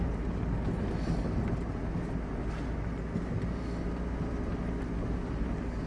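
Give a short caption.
Vehicle engine and road noise heard from inside a moving vehicle on a rough road.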